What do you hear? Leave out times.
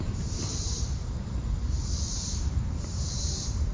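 Insect calling in a steady pulsing rhythm.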